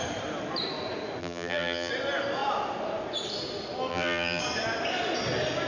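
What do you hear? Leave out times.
Basketball game in a large gym: a ball bouncing on the hardwood floor amid the talk of players and spectators, echoing in the hall.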